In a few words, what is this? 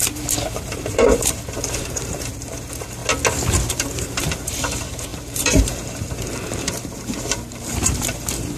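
rustling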